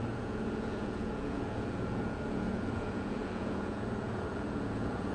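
Traction elevator car travelling in its hoistway, a steady low hum and rumble heard from inside the car.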